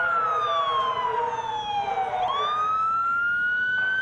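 Emergency vehicle siren wailing. Its pitch slides down for about two and a half seconds, jumps back up and climbs slowly again.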